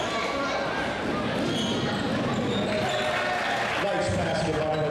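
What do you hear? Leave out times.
Basketball game sound in a gym: the ball bouncing on the court among indistinct shouting voices of players and spectators, echoing in the hall. The level jumps abruptly where game clips are cut together.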